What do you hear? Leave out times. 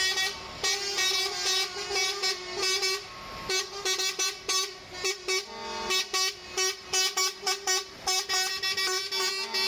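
Trucks in a passing convoy sounding their horns.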